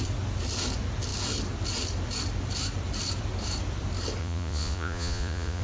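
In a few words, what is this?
safety razor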